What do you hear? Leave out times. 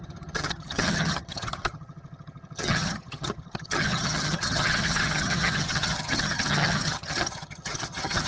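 Outrigger boat's engine running steadily, overlaid by loud bursts of rushing, splashing water as the microphone dips into the sea beside the hull.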